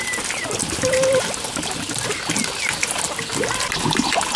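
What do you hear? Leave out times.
Water splashing and trickling amid many small clicks and knocks.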